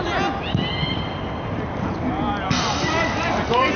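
Players' voices calling across a football pitch, faint and distant, with one sharp thud a little under a second in.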